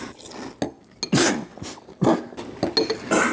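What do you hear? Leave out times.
Cutlery clinking against dishes during a meal: a scattered series of sharp, short clinks.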